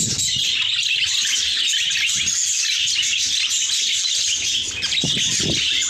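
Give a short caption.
A flock of budgerigars chattering and warbling in a continuous dense twitter of fast, high chirps.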